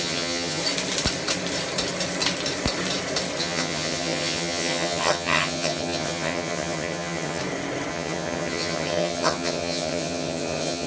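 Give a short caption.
Diced vegetables for fried rice sizzling in a wok over a gas burner, with a metal ladle scraping and knocking against the wok in frequent sharp clicks as the food is tossed.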